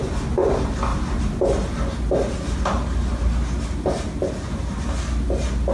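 Dry-erase marker writing on a whiteboard: a faint series of short strokes at uneven intervals as a few words are written.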